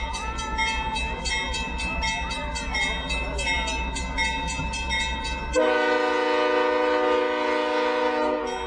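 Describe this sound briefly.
Canadian Pacific diesel locomotive approaching with its bell ringing steadily over the engine's rumble.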